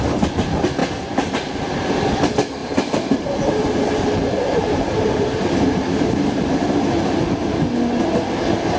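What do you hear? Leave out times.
Express passenger train running along the line, heard from on board: a steady rolling rumble of the coach with the repeated click of its wheels over the track.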